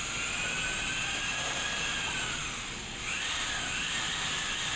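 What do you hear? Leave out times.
Electric pottery wheel's motor whining as the wheel head spins, the pitch drifting up and down with the speed.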